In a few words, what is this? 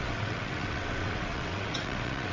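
machine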